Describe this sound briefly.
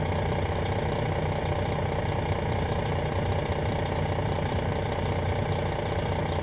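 Detroit Diesel Series 60 inline-six diesel of a 2001 MCI D4000 coach idling steadily, heard from a seat at the back of the bus, with an even low rumble that does not change.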